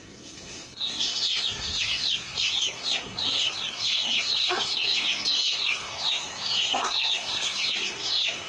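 Many birds chirping: a dense, unbroken run of high, quick chirps, each sliding down in pitch, several a second and overlapping, starting suddenly about a second in.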